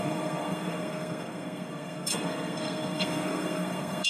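Steady hum of a commercial kitchen, with a constant tone running under it, and two short clicks, one about two seconds in and one near the end.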